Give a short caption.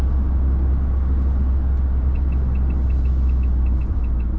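Steady low drone of a Renault delivery van's engine and tyres, heard inside the cab while cruising at highway speed.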